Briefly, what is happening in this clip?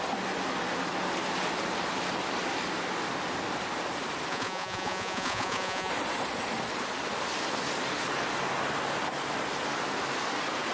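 Steady city street traffic noise.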